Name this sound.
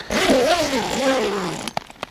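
tent zipper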